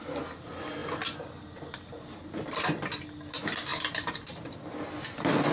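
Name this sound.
sheet metal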